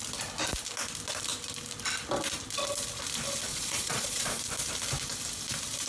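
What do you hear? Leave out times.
Oil sizzling and crackling in a wok as diced meat and aromatics are stir-fried, with a spatula scraping and knocking against the pan.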